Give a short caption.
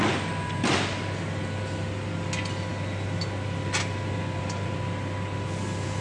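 Short scraping knocks from hands fitting a seatbelt reel and its two M8 mounting bolts inside a seat back.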